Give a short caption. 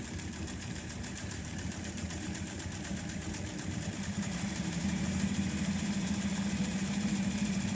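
Juki LZ-586 industrial zigzag lockstitch sewing machine running steadily, stitching a zigzag seam through thick fabric over 1 cm deep.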